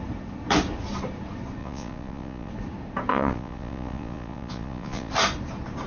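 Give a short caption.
Small cardboard retail box being handled and opened by hand: scattered taps, scrapes and rustles of the packaging, with a handful of short sharp clicks.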